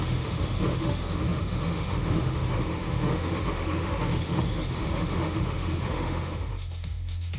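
Handheld cartridge gas blowtorch burning with a steady hiss, cutting off about seven seconds in.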